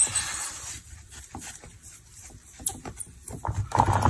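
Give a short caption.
Cloth wiping and rubbing over the resin surface of a wooden embroidery hoop, with scattered light knocks from handling.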